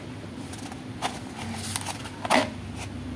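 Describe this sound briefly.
Handling noise from a homemade EVA-foam and cardboard toy prop as a trading card is pushed into it and slid about. Scattered sharp clicks and taps.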